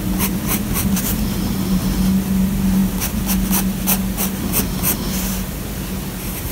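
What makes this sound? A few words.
pencil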